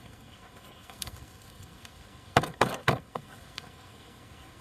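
A canvas sneaker knocked out to empty sand from it: three sharp knocks in quick succession about two and a half seconds in.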